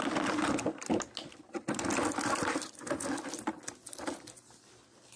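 Cardboard box and plastic blister tray being handled and pulled about: crinkling and rustling with many light clicks, which stops about five seconds in.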